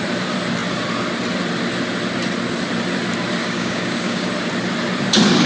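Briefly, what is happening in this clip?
Steady running of a meat grinding line in a processing plant: conveyor and machinery noise with a low hum as the belt carries meat trimmings.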